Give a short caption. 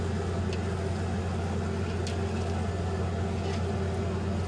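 Bhature deep-frying in a large kadai of hot oil, under a steady low hum that is the loudest sound throughout.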